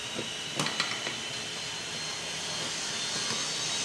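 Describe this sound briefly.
A steady hiss with a faint high whine from an unseen machine, slowly growing louder, is the main sound.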